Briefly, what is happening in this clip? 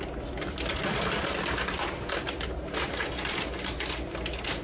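Plastic rice bag crinkling as it is rolled closed.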